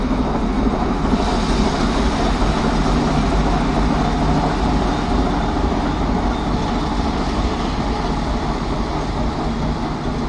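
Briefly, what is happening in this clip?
A diesel locomotive coupled to a Stadler Flirt 3 train passes slowly, its engine running under wheel-on-rail noise. The sound swells as the locomotive goes by and fades as it moves away.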